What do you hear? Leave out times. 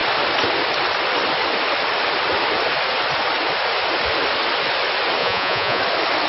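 Steady rush of a rocky forest stream's flowing water.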